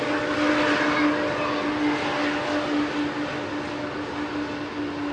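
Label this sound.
jet engine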